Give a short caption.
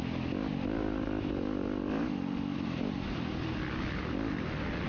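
Enduro dirt bike engine revving up and down as the throttle is opened and shut over rough ground, its pitch rising and falling again and again, with scattered knocks.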